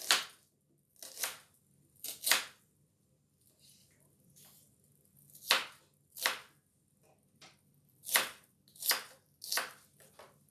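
Chef's knife slicing through a red onion and knocking on the cutting board in slow, uneven chops, about a dozen strokes, with a pause of a few seconds near the middle.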